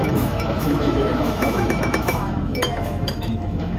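A metal teaspoon stirring tea in a china cup, clinking against the cup several times, with a brief ringing chime about two seconds in.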